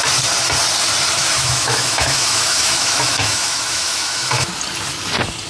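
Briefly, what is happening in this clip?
Ginger slices frying in hot oil in a metal wok, a steady sizzle, with a wooden spatula stirring and knocking sharply against the pan many times.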